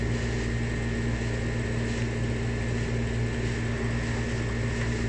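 A steady, unchanging droning hum with a constant rushing noise under it.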